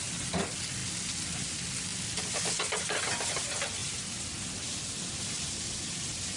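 Strips of beef frying in olive oil and butter in a skillet, a steady sizzle, with a sharp metal knock about half a second in and a quick cluster of knocks around three seconds as the meat is stirred and tossed in the pan.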